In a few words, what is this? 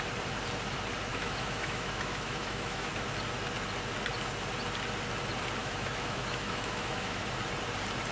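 background noise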